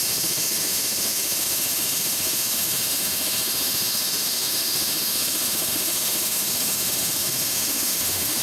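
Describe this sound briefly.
Bell 429 helicopter's twin turboshaft engines and main rotor running steadily while parked on the ground: a constant high-pitched turbine whine over a broad rush of noise.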